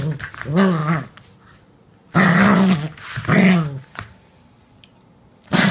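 Small dog growling in play while tugging and wrestling over a toy, in a string of short pitched growls with pauses between them.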